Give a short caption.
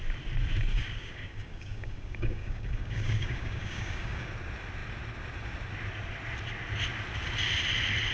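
Wind rushing and buffeting over a paraglider pilot's body-mounted camera microphone during launch and flight.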